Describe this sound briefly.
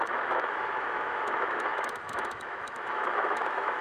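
Static hiss from the Johnson Messenger 130A CB radio's speaker while it receives no stations: the bands are dead.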